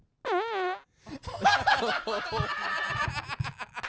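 Several men laughing hard together. A short, high, wavering cry about half a second in is followed by a long burst of overlapping laughter.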